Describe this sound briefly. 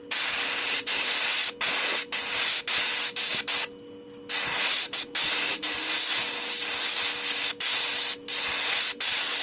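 Paint spraying onto a lure: a hiss of spray in many short bursts with brief breaks between them, over a steady hum.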